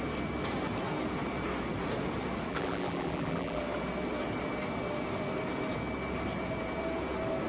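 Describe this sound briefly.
Large industrial meat mincer running, a loud steady mechanical noise with a low hum and scattered faint ticks.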